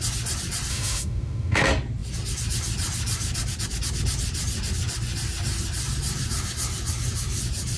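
Ink-loaded blending brush scrubbed over cardstock in a steady brushing rasp. It pauses briefly, and a single short knock comes about one and a half seconds in, the loudest sound here.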